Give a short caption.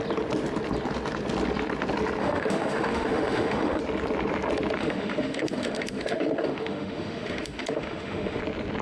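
Popcorn popping in a pot: irregular sharp pops over a continuous hiss.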